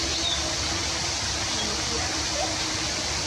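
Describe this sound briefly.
Steady rushing noise like running water, with faint voices of people in the background.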